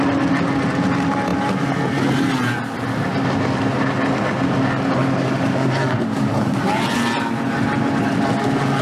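Outboard motors on racing boats running steadily at speed, a drone with a steady pitch throughout. These are newer outboards, which by their sound are four-strokes.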